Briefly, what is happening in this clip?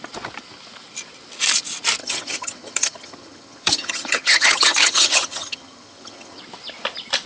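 Two short bouts of quick rasping strokes.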